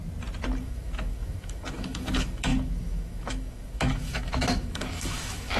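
Light, irregular typing on a computer keyboard: scattered key clicks, a few slightly louder than the rest.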